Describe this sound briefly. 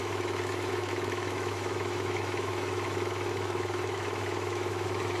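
Small workshop lathe's electric motor running steadily, with a strong, even hum.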